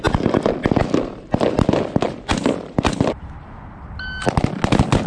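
Rapid rifle fire from an Army carbine heard from the shooter's position: many sharp shots, often in quick pairs, for several seconds, a short lull, then another fast string. A brief high tone sounds during the lull about four seconds in.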